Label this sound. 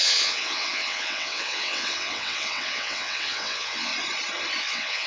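room noise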